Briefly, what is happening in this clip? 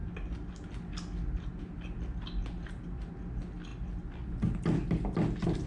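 Metal fork clicking and scraping against a plastic takeaway tub while noodles are tossed.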